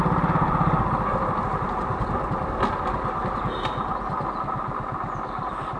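Motorcycle engine running steadily on the move, with wind and road noise, heard from a camera on the bike. It grows gradually quieter, and there is a sharp click near the end.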